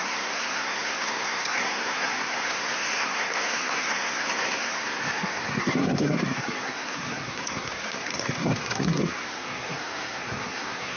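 Steady rush of a shallow creek running over rocks, with a few louder low sounds, one about halfway through and two more a few seconds later.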